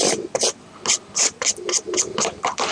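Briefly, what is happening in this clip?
Felt-tip marker drawing on a cardboard box, a run of short, faint strokes, while the box is handled and turned in the hand.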